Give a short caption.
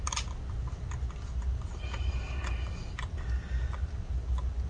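A small precision screwdriver driving screws into a Mac Mini hard drive bracket: faint scattered clicks and a couple of brief squeaks as the screws are tightened down, over a low steady hum.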